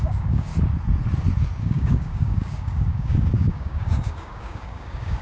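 Gusty low rumble of wind and handling on a phone microphone while walking through long grass, with faint footfalls and swishes. The rumble eases off near the end.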